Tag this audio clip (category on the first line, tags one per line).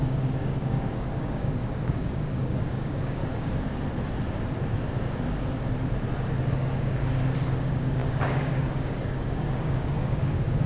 Soundscapes > Indoors
wallah
ambience
DC
station
people
train